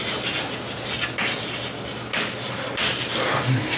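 Chalk writing on a blackboard: faint scratching strokes, broken by three sharp taps as the chalk strikes the board.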